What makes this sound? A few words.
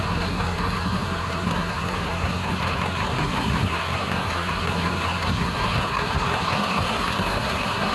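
diesel engine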